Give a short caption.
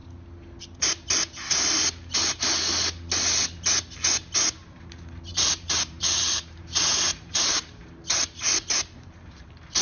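Aerosol carburetor cleaner sprayed in a long series of short hissing bursts onto a Briggs & Stratton 140cc OHV lawnmower carburetor, washing the grime off its outside.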